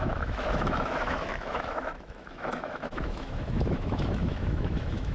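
Wind buffeting the microphone of a camera on a mountain bike descent, with a dense clatter of small knocks and rattles from the bike over rough trail. The noise drops off briefly about two seconds in, then comes back.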